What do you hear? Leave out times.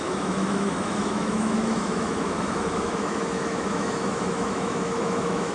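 Steady machinery hum over a wash of city noise.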